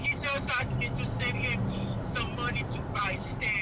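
A voice on a phone call coming through a smartphone's loudspeaker, thin and tinny, speaking in short phrases. Under it runs a steady low hum of the car.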